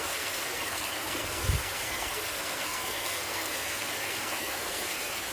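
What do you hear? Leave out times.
Steady rushing noise with no clear pitch, holding level throughout.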